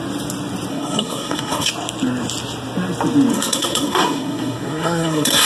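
Hard plastic of a toy lawn mower clicking and knocking as it is handled. About five and a half seconds in comes a loud, dense rattle lasting about two seconds as its pull-start cord is drawn.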